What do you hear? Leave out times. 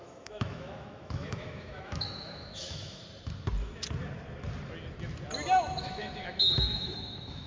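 Basketball bouncing on a hardwood gym floor over a low murmur of distant voices.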